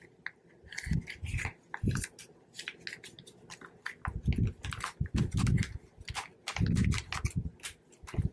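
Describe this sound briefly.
Paper banknotes being folded and slid into clear plastic binder sleeve pockets: quiet, irregular crinkling and rustling, with a few soft thumps as the hands press on the binder.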